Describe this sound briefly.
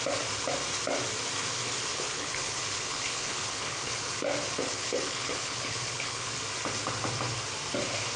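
Marinated chicken pieces sizzling in hot oil and tomato masala, a steady frying hiss.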